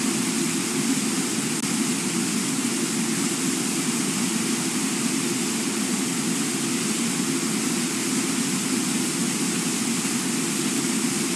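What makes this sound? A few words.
waterfall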